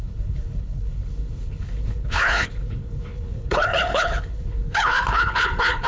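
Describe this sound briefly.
A man laughing loudly.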